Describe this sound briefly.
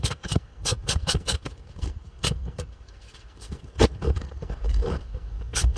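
Ratchet wrench on a long socket extension undoing a 14 mm seat-mounting bolt: runs of quick, sharp clicks as the handle is swung back and forth, broken by short pauses, over low knocks of handling.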